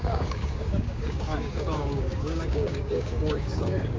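Background voices talking over a low, steady rumble of idling vehicles.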